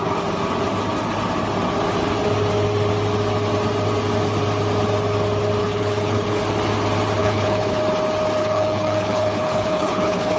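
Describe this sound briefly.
Reignmac RMM523 four-sided moulder running: a steady mechanical hum and whine from its cutter-head spindles and motors.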